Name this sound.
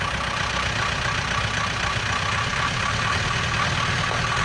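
truck engine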